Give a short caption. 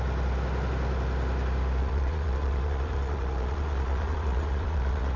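Heavy truck's diesel engine running at a steady speed under way, a constant low drone heard from inside the cab.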